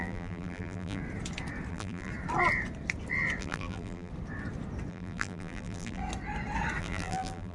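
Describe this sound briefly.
House crows feeding at a bowl.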